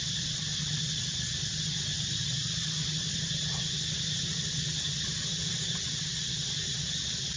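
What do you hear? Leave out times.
Steady background noise: a high-pitched hiss over a low hum, unchanging throughout.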